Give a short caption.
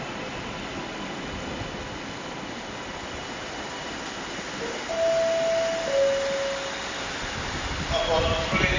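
Passenger train moving through the station.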